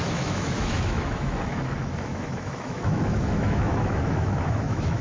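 Titan I missile explosion: a continuous low, noisy rumble from the burning fireball, which gets louder again about two and a half seconds in.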